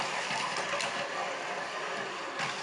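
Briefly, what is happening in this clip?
Super-sumo robots' small electric drive motors and gearboxes whining as the robots drive and shove against each other in the sumo ring, with scattered sharp clicks and knocks.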